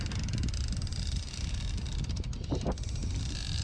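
Steady low rumble of wind buffeting the camera microphone on an open fishing boat at sea, with a brief higher-pitched sound about three-quarters of the way in.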